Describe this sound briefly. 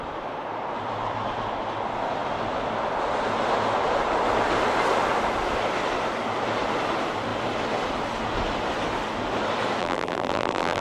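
Fast JR Freight container train passing over a steel girder railway bridge: a steady loud rumble with the clickety-clack of the wagons' wheels over the rail joints.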